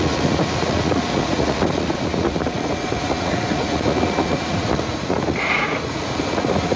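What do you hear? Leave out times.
Steady engine noise of a turboprop military transport aircraft on the apron.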